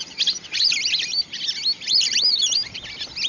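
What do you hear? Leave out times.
High-pitched chirping and twittering bird calls in quick, irregular bursts, over a faint steady high tone. It is a recording played as a wild duck call for hunting.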